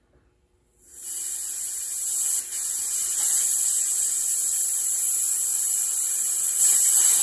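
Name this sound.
compressed air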